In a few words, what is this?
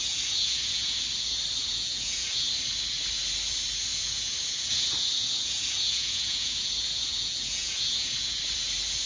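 insects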